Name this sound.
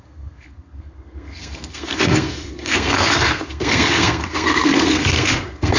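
plaster rubble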